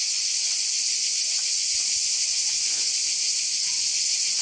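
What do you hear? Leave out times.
Chorus of cicadas: a loud, steady, high-pitched drone that holds without a break.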